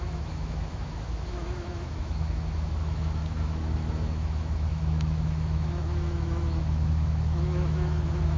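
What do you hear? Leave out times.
Foraging bees buzzing.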